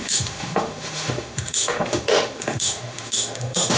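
A metal scooter clutch bell clinking and knocking as it is handled and washed over a plastic bowl: a string of irregular sharp clicks, the loudest about two seconds in.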